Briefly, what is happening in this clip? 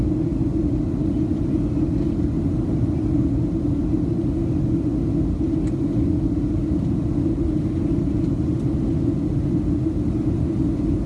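Steady cabin noise of a Boeing 737 airliner in descent: the jet engines and the rush of air past the fuselage make one unbroken roar, heaviest in the low range.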